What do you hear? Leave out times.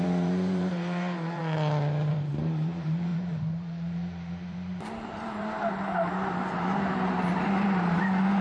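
Rally car engine heard from inside the cabin, revving hard with its pitch climbing and dropping through gear changes and lifts. It is loudest in a long middle stretch, where tyre squeal and road noise join the engine.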